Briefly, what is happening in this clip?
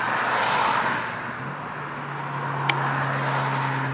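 Cars passing one after another on a multi-lane road.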